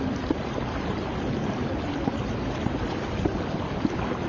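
Floodwater of the swollen Thamirabarani river rushing past, a steady loud wash of flowing water.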